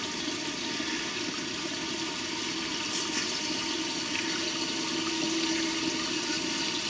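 Steady rush of pond water heard through a submerged camera, with faint steady tones underneath, getting a little louder in the second half.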